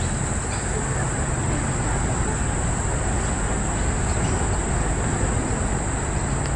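Steady high-pitched insect chorus, droning without a break, over a low background rumble.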